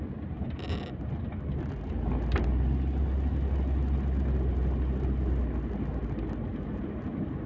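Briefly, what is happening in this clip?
Engine and road noise inside a moving car's cabin.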